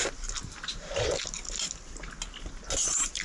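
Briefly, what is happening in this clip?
Spoons and dishes clinking and scraping in quick, irregular short knocks, as people eat from their plates.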